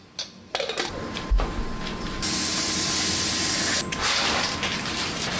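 A knife peeling the skin off ash gourd: a long, steady scraping hiss as the blade slides along the rind, then a shorter scrape, with a low knock shortly before.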